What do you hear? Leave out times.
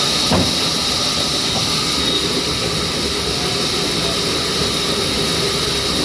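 Steady hiss and whine of sawmill machinery running.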